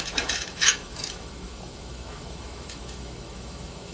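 A quick run of small clicks and scrapes in the first second or so, the last one the loudest, then faint room tone.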